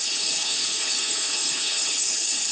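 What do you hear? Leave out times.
Metal lathe turning an aluminum bushing: a steady whine from the spinning machine with the hiss of the tool cutting the metal.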